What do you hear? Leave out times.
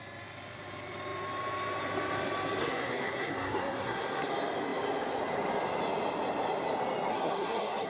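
Electric multiple-unit passenger train passing close by.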